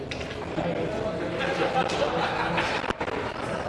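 Indistinct chatter of several spectators talking at once in a billiard hall. The sound cuts out briefly twice, once right at the start and once about three seconds in.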